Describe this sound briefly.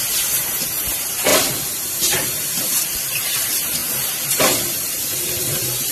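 Bottle label de-sleeving machine for 5-gallon water bottles running.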